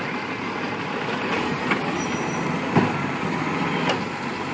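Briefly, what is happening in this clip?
Garbage truck engine idling steadily.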